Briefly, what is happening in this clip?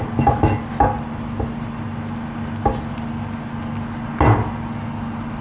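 Silicone spatula knocking and tapping against a nonstick frying pan while a crepe is folded.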